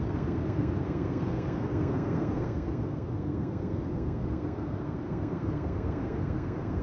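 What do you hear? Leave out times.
Sea surf breaking and washing up a sandy beach, with wind on the microphone.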